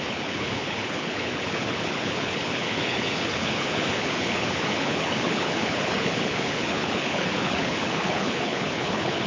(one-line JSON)
{"title": "forest-birds-insects-noise of trees, White Sea, Russia - forest-birds-insects-noise of trees", "date": "2014-06-10 21:50:00", "description": "forest-birds-insects-noise of trees.\nВ лесу, шум деревьев, пение птиц, комары.", "latitude": "65.19", "longitude": "39.96", "altitude": "4", "timezone": "Europe/Moscow"}